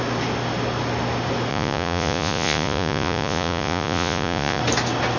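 Steady background hum and hiss, with a few light rustles and clicks between about one and a half and four and a half seconds in as the printer's wiring harness is handled.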